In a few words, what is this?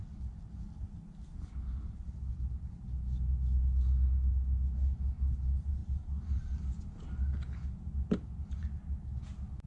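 rumble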